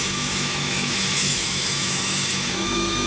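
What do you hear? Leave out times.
Belt grinder running while a steel horseshoe is ground against its abrasive belt, a steady machine whine with a continuous grinding hiss.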